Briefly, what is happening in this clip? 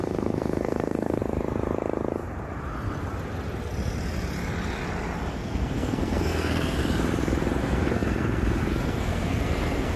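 Road noise heard from a moving bicycle: wind and tyre rumble on concrete, mixed with motorcycles and cars running along the road.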